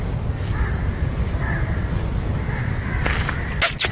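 A black francolin calling: after a quiet stretch, one softer note and then two short, loud notes in quick succession near the end, the opening of its call.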